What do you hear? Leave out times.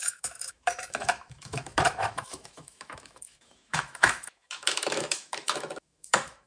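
Clear plastic drawer-organiser trays and small cosmetic items being set down and moved around in a drawer: a busy, irregular run of light clicks, knocks and clatters.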